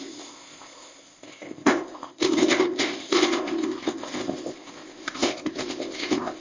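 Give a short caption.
Plastic bags and packaging crinkling and rustling, with items knocking against a metal trash can, in irregular bouts with short pauses.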